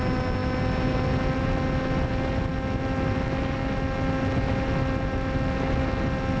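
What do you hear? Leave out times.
Electric motor and 10x6 folding propeller of an FX-61 Phantom flying wing running at a steady cruise throttle, heard from the onboard camera: a steady, even hum with rough wind rush underneath.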